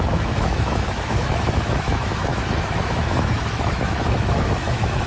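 Steady rush of wind buffeting the microphone on a moving speedboat, with the boat's motor and water noise underneath.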